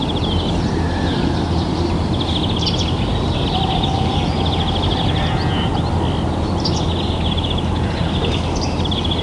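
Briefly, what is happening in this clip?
Several songbirds singing over one another, with fast high trills and chirps following almost without a break, over a steady low background noise.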